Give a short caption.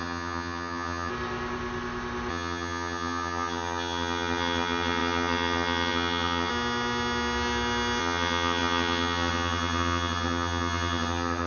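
A small 3 kW half-bridge induction heater running with a steel bolt heating to red in its work coil: a steady buzzing hum of several tones.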